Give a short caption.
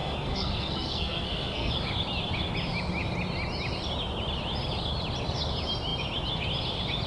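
Many birds chirping and calling at once, a dense chorus of quick, high chirps and trills, over a steady low background noise.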